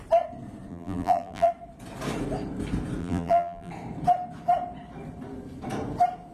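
A small dog barking repeatedly, short high-pitched barks coming about once a second, sometimes two close together.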